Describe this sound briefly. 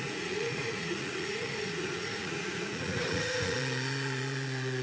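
FLSUN delta 3D printer at high speed, its stepper motors whining in a pitch that keeps rising and falling as the print head moves.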